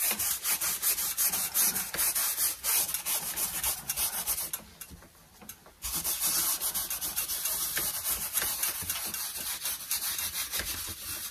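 Paper towel rubbing at thinned burnt-sienna oil paint in quick, faint strokes, with a short pause about halfway through.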